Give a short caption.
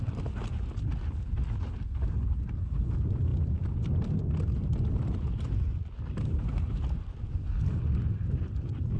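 Mountain bike ridden over a rocky stone trail: a steady low rumble with frequent clatter and knocks as the tyres and frame jolt over the stones.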